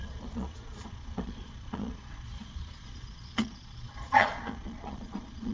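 Light knocks and clicks of a truck headlight assembly being handled and worked into place. There is one sharp click a little past halfway, and a brief scraping rattle just after it, which is the loudest sound.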